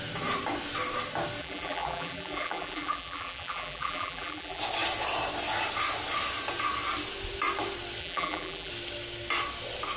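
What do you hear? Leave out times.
Butter sizzling and foaming as it melts in a hot nonstick wok, stirred with a metal spoon that scrapes and taps against the pan.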